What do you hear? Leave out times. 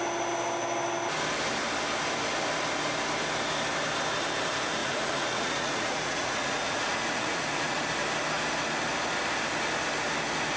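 Cast polypropylene film extrusion line running.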